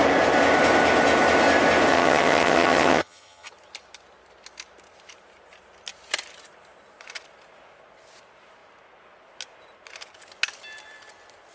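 Two ex-CN EMD FP9A diesel locomotives and their train passing close by, a loud steady sound of running diesel engines and rolling wheels on rail. It cuts off suddenly about three seconds in, leaving quiet with a few scattered small clicks.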